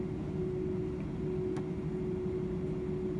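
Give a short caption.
Boeing 767-300ER's jet engines heard from inside the cabin while taxiing: a steady rumble with a steady whine.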